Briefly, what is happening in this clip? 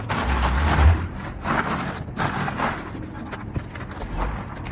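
Tyres of a slowly moving electric car crunching over a loose gravel driveway, an uneven crackle of stones.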